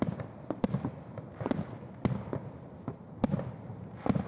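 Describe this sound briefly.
Aerial firework shells bursting in quick succession.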